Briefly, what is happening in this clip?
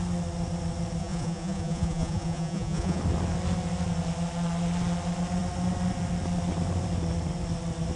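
Blade 350QX quadcopter's electric motors and propellers humming steadily in flight, heard up close from the camera mounted on it, the pitch wavering slightly as it manoeuvres.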